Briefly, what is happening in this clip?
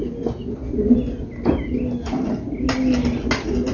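Many homing pigeons cooing over one another, a continuous low warbling, with short high chirps repeating throughout.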